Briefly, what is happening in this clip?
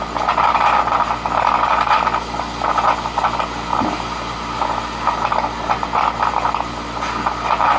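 Typhoon wind gusting in uneven surges, with loose material rattling and clattering throughout.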